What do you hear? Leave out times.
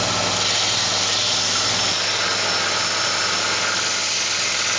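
Belt and disc sander running while the steel head of a firefighter's axe is ground on the moving belt to sharpen it: a steady grinding hiss over the motor's hum.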